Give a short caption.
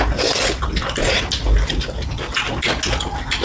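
Several people eating at close range: quiet chewing of chewy rice cakes and fried chicken, with light clicks of wooden chopsticks against paper cups and scattered short bursts of eating noise.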